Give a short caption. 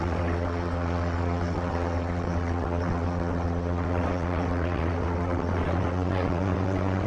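AutoGyro MTOsport gyroplane's engine and pusher propeller running at takeoff power during the takeoff roll, a loud steady drone that grows slowly louder.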